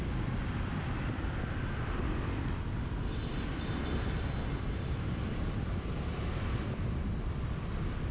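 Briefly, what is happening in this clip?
Loud, steady busy street traffic, engines running with a strong low rumble.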